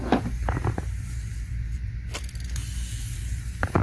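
A few light knocks and clicks of plastic toys and a plastic storage tote being handled, over a faint steady hiss.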